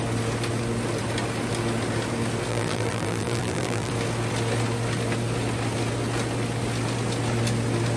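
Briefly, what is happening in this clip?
Tractor-drawn New Holland FP230 forage harvester chopping standing corn, with its cutterhead and blower running and the tractor engine pulling under load. A constant, steady mechanical drone with a low hum underneath.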